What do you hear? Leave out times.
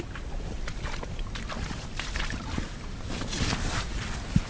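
A person's footsteps crunching and scraping in loose sand.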